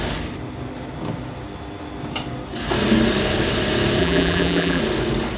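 Sewing machine stitching a pleated frill onto a blouse panel, in two runs: the first stops about half a second in, and the second starts about two and a half seconds in and runs until just before the end.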